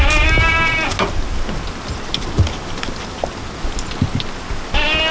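A goat bleating twice, each call about a second long: one at the start and one near the end. It is the doe yelling, which the owner takes to mean she is in heat and calling for a buck.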